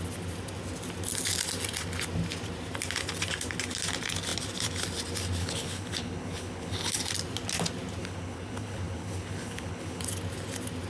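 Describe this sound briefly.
Crinkling and rustling of sticker packs and stickers being handled and sorted by hand.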